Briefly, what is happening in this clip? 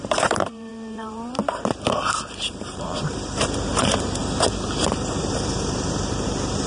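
Handling noise from a phone being moved and set in place: a quick string of clicks and knocks.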